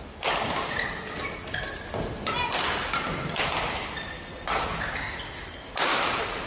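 Badminton rally: five sharp cracks of rackets striking the shuttlecock, irregularly spaced about a second apart, each echoing in a large sports hall. Brief squeaks of court shoes come between the hits.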